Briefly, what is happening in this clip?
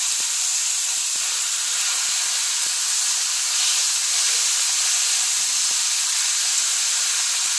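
Seared bison short ribs and chopped vegetables sizzling in a hot pan: a steady frying hiss as the meat is laid back in among the vegetables.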